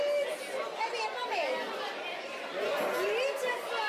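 Indistinct voices and chatter in a busy restaurant dining room, with voices rising and falling in pitch.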